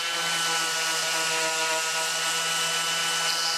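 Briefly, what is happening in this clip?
Handheld electric sander running steadily at speed.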